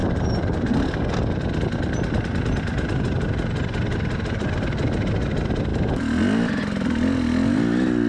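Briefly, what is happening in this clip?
KTM 250 EXC dirt bike engine revving up and down as it is ridden.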